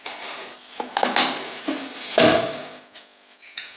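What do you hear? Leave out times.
Rolling pin pressing and rolling out a stiff peanut chikki mixture on a metal rolling board: soft rolling and scraping, broken by several knocks and clicks of the pin against the board.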